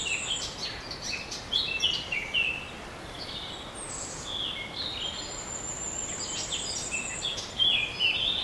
Vallée des Traouiero, Trégastel, France - Evening birds in the valley [Valley Traouïero]
Début de soirée. Le chant des oiseaux résonnent dans la clarière de la vallée.
Early evening. The birds singing resound in the clearing of the valley.
April 2019.
22 April 2019, 19:32